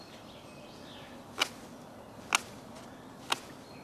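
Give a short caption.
Small blade of a Victorinox Huntsman pocket knife cutting chips off a wooden spoon blank.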